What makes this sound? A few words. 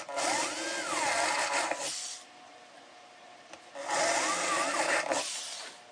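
power tool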